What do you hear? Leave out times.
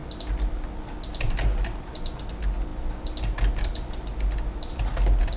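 Irregular clicking of a computer mouse and keyboard keys during work at a computer, over a low steady hum.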